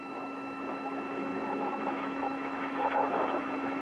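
Steady hiss and electrical hum of an open space-to-ground radio channel between transmissions, at a low level, with a faint indistinct murmur about two and a half seconds in.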